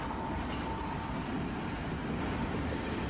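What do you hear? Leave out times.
CSX mixed manifest freight train rolling steadily past, a loud, continuous rumble of freight cars and wheels on the rails.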